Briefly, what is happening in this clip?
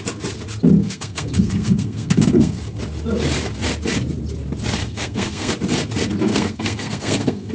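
Wooden straightedge scraped over a damp sand-cement mortar bed as it is screeded level, a repeated gritty rasping, with a few louder knocks.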